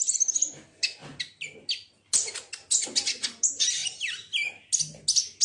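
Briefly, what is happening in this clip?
Olive-backed sunbird (kolibri ninja) singing: rapid runs of high, sharp chirps and short trills, with brief breaks between runs.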